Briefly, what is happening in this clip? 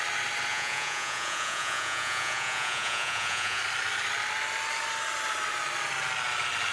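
Handheld electric rotary polisher with a foam pad running against a car's painted door panel, buffing light polishing compound into the paint; its motor whine wavers in pitch as the pad is pressed and moved.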